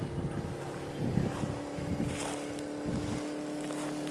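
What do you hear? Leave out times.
Power convertible top of a 1959 Chevrolet Impala being raised.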